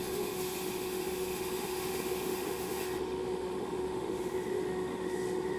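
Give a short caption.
Remote-controlled scale Kobelco excavator running as it works its boom and bucket: a steady mechanical hum with one held tone.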